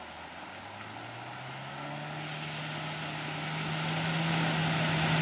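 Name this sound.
waterfall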